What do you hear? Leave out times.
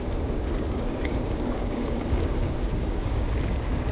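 Wind buffeting the action camera's microphone on a fast mountain bike descent, a loud steady rush heaviest in the low end, over the rumble of knobbly tyres on the track and occasional light rattles from the bike.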